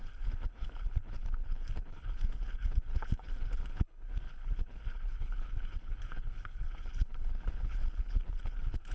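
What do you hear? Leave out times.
Mountain bike riding down forest singletrack, heard through a bike- or helmet-mounted action camera: steady wind noise on the microphone over the rumble of tyres on dirt, with scattered knocks and rattles as the bike goes over roots and rocks.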